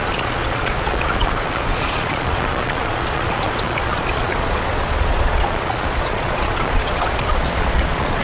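Shallow river flowing over a gravel bed: a steady, faint rush of water with a few small ticks and splashes.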